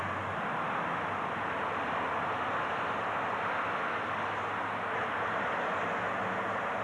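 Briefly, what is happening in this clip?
Diesel engines of articulated lorries running as they pull slowly out of a lorry park, over a steady hiss. The low engine note shifts as one lorry moves off and another, a Scania 3-series tractor unit, comes past.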